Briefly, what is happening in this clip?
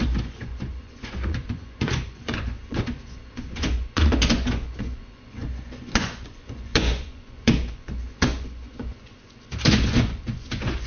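Plastic trim cover and air-intake vent grille being fitted and pressed into place by hand: irregular clicks, knocks and light rattles of hard plastic, with low handling rumble.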